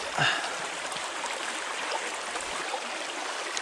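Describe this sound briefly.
Small stream's water running steadily over a shallow, stony riffle.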